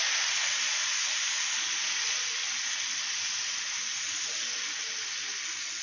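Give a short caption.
Garlic-ginger paste and turmeric in hot oil on an iron tawa, sizzling hard with a little water just added.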